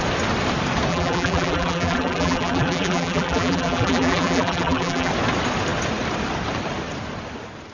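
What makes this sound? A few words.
noise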